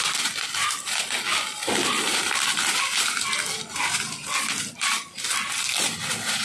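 Plastic bubble wrap crinkling and rustling as it is pulled and unwrapped by hand, a dense crackle of small clicks.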